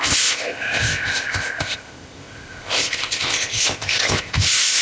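Oracle cards being drawn from a hand-held deck and laid down: faint rustles and soft card taps, a sharper one at the start and a few more in the second half.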